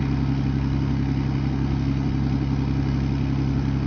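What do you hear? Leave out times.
Atlas Copco XA 420 portable diesel air compressor running steadily: a constant, even low engine hum with a light noise wash above it, with no change in speed.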